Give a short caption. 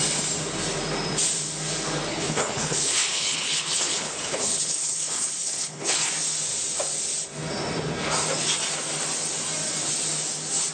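SYIL V650 vertical machining center at work: a loud steady hiss of coolant spray over a low machine hum, with brief harsher flares of hiss now and then.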